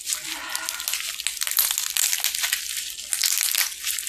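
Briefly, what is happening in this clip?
Gloved hands squeezing and breaking apart pieces of spicy marinated raw crab, with crab shell crackling and sticky sauce squelching.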